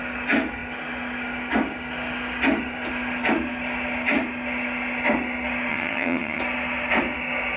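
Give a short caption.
LGB garden-scale model goods train running slowly.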